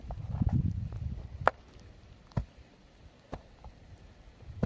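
A low rustling, then four sharp knocks about a second apart, the first the loudest.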